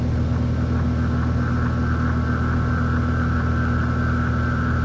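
Cessna 182's six-cylinder Continental O-470 engine and propeller droning steadily at cruise power, heard from inside the cabin. A thin, steady high tone joins the drone about one and a half seconds in.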